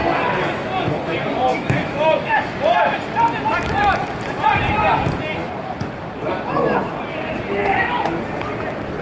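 Footballers shouting and calling to one another across an open pitch, with a sharp thud or two from the play.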